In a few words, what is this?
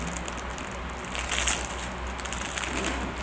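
plastic wrap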